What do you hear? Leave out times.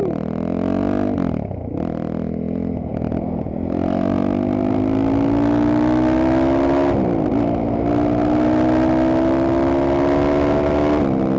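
Geon Dakar GNS300 enduro motorcycle's single-cylinder engine under way, its pitch climbing as it accelerates and dropping at each gear change, several times over.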